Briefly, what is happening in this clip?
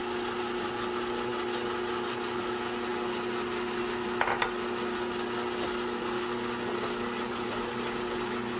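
350-watt Sunbeam MixMaster Heritage Series stand mixer running steadily on low speed, its dough hooks working flour and water into chapati dough.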